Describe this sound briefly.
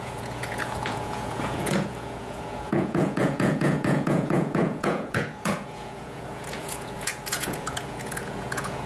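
Kitchen sounds as eggs are cracked into a ceramic mixing bowl.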